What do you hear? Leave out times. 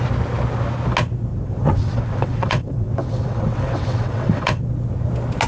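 Dynaudio in-wall speaker clicking into its tool-free frame as it is pressed in.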